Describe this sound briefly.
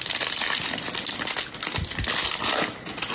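A 2022 Bowman baseball card pack's wrapper crinkling in the hands and being torn open, in a run of irregular crackles with a few louder rips.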